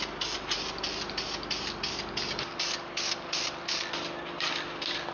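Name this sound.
spray can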